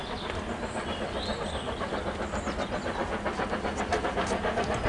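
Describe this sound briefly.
Steam tank locomotive hauling a train as it approaches, its working and wheels on the rails growing steadily louder. Birds chirp briefly a few times in the background.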